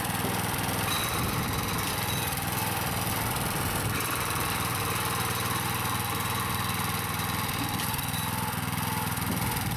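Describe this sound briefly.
Neva MB2 walk-behind tractor's engine running steadily under load as it pulls a potato planter along the furrow.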